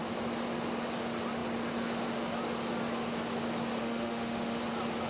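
A fire engine's pump running with a steady hum, under a continuous rushing noise from hose streams on the burning house.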